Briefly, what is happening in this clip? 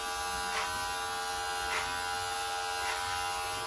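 Electric hair clipper running with a steady buzz as it cuts hair over a comb.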